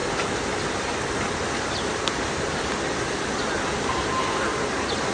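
Steady, even outdoor background noise, with a few faint short high chirps and one sharp click a little over two seconds in.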